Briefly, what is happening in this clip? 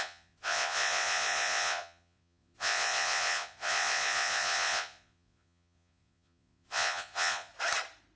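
Arricraft battery-powered handheld sewing machine running in bursts of rapid stitching through fabric.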